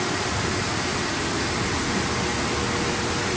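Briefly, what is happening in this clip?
A french-fry production line running: a steady, even rushing machine noise with faint constant hum tones and no change in level.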